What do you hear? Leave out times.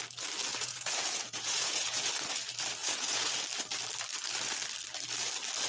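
Clear plastic packaging crinkling and rustling steadily as it is handled and worked open to get a tote bag out.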